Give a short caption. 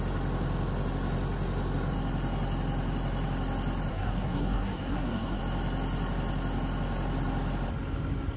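Kubota tractor's diesel engine running steadily at a constant speed while its loader holds a log.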